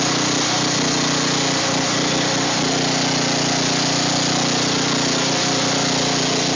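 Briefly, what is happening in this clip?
Craftsman riding lawn mower's engine running steadily under load as the mower pushes through deep water, with the splashing and churning of its chained rear tyres in the water.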